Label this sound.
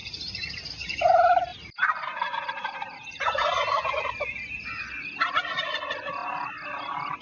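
turkey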